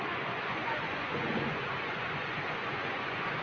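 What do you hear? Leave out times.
Heavy rain falling without a break, a loud, even hiss.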